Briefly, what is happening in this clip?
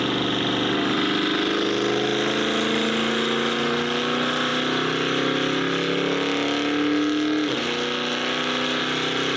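Tuned Audi RS6 C8's twin-turbo 4.0-litre V8 under full load on a chassis dyno, loud throughout.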